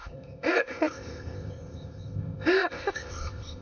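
A puppy barking in short yaps, three barks about two seconds apart, each followed by smaller yips.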